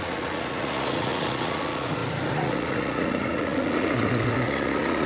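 Small ATV (quad bike) engine running while it is ridden across grass, its pitch stepping up and down with the throttle.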